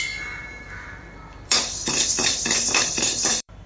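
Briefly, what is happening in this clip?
A metal spatula clinking against a kadai and scraping through dry urad dal as it is roasted.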